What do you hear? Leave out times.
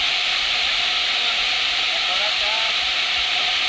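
Waterfall's rushing water, a steady hiss throughout, with a few short knocks scattered across it.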